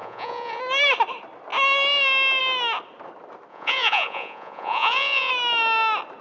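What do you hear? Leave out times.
Newborn baby crying in repeated short wails, each rising and falling in pitch, with brief breaths between them.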